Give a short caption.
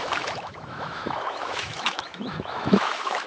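Irregular splashing and sloshing of marsh water, uneven strokes from something moving through it.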